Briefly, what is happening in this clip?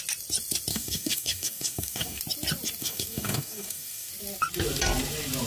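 Chopped garlic crackling and sizzling in hot oil in a nonstick frying pan as it is sautéed.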